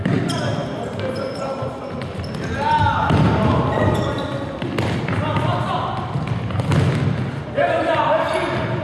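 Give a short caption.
Futsal play in a sports hall: players shouting and calling to each other, with the ball being kicked and bouncing on the wooden floor, all echoing in the hall.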